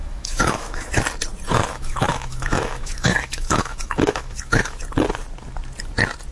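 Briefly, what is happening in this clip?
Matcha ice being bitten and chewed: a quick, continuous run of sharp crunches as the frozen pieces break between the teeth.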